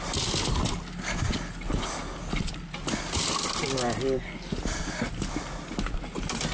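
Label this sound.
footsteps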